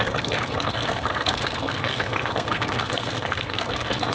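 Thick red chili braising sauce bubbling and popping at a steady simmer in a pot of braised cutlassfish, a dense run of small crackling pops.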